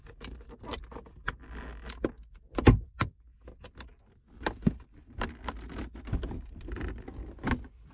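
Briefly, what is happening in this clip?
Irregular clicks, taps and rattles of plastic interior trim on a 2011 Porsche Panamera 4S being worked loose by hand.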